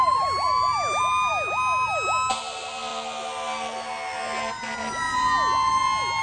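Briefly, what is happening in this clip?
Several fire-apparatus sirens sounding together as the trucks pass.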